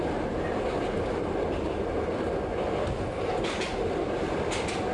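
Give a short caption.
Diesel railcar running along the line, heard from inside the driver's cab: a steady rumble of engine and wheels on rail.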